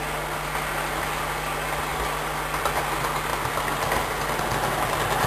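Model railway train running on the layout track: motor hum and wheels rumbling on the rails, growing steadily louder as the locomotive and its wagons come close and pass, with a few faint clicks.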